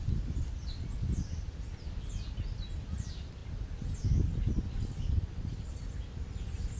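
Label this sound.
birds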